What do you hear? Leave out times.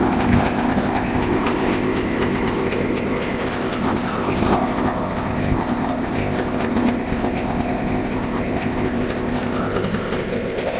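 Tractor engine running steadily under load as a tractor-mounted Sitara vertical conveyor reaper cuts standing wheat. It makes a continuous, even mechanical noise with no pauses.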